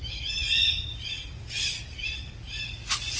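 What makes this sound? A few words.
bird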